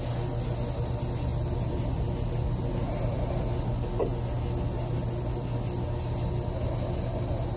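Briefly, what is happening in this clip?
Crickets chirping in a dense, unbroken high-pitched chorus, over a faint steady low hum.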